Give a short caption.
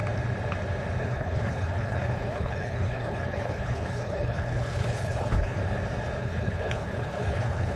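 Steady low mechanical hum with a faint, thin high whine, as of a household appliance running, with a few faint light ticks.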